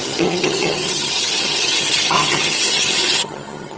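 Uncooked rice sizzling in hot ghee and oil in a frying pan as it is tipped in and stirred, with a few clicks and scrapes of a metal spoon. The sizzle cuts off suddenly near the end.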